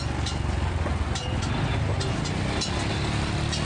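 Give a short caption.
Motor vehicle engines running on a busy market street, with scattered short clicks and clatters over the steady engine sound.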